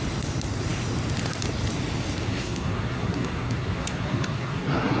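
Wood campfire burning in a metal fire ring, crackling with scattered sharp pops over a steady low hum. A steady higher hum joins near the end.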